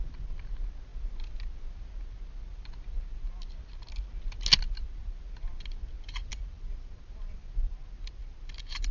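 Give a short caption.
Scattered sharp clicks and knocks of a pump-action shotgun being handled and loaded over a wooden table.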